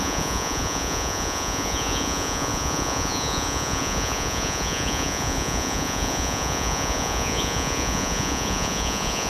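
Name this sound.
diesel locomotive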